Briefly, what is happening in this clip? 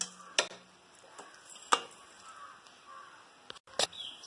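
A spoon scraping dry-roasted grated coconut out of a metal pan and knocking it into a stainless steel mixer-grinder jar, giving scattered clinks and scrapes of metal on metal.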